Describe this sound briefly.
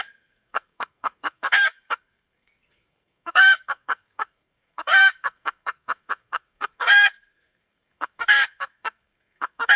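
Junglefowl hen calling over and over.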